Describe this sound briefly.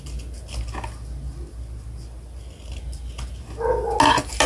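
Scissors making small snips and clicks while trimming cardboard.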